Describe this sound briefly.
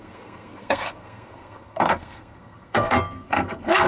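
Metal cookware clattering on a gas stove: a frying pan set down and handled on the burner grate, a string of sharp, irregular clanks, some with a short ring.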